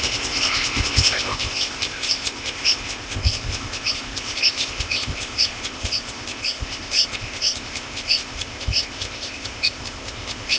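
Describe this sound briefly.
A 7-iron striking a golf ball in a low punch shot.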